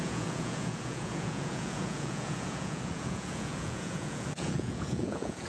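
Wind buffeting the microphone on an open ship's deck, over a steady rush of water.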